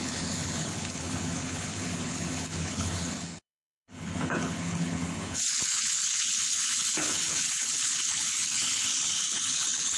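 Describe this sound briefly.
Corn kernels sizzling as they fry in oil in a hot pan and are stirred.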